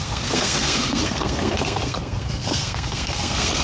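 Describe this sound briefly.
Dry hydroponic fertilizer B poured from a sack into a plastic drum of water.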